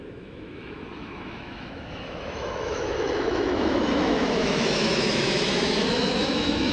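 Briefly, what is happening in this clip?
A pair of jet aircraft flying past in formation.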